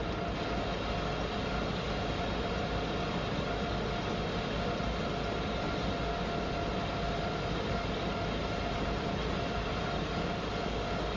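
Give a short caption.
Deutz-Fahr KM 22 CR mower running steadily as it cuts standing grass, its drive giving a steady whine over the tractor engine's drone.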